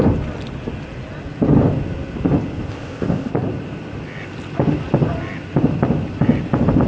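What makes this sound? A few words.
fireworks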